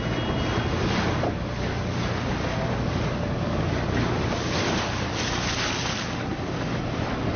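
Boat ride on open water: wind buffeting the microphone and water rushing along the hull over a steady low engine drone.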